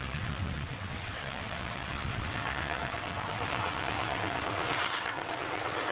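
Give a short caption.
A long freight train passing close by.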